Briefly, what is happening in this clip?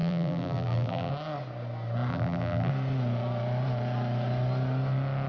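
Volkswagen Polo hillclimb race car driving hard out of a hairpin, its engine revving and changing pitch through the corner.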